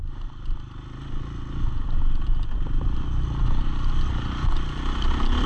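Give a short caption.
KTM enduro motorcycle engine running under a rider's throttle on a rough dirt trail.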